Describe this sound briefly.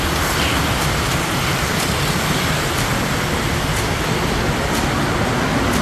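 Steady road traffic noise, a low rumble of vehicle engines and tyres on a busy city street.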